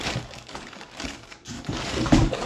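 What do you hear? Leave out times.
Cardboard box flaps and plastic wrapping rustling and crinkling as hands dig a packed item out of the box, with irregular handling knocks.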